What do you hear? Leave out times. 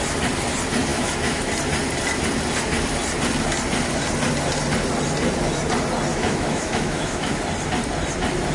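An automatic cutlery flow-wrap packing machine running, with a steady mechanical hum and rapid, even clicking.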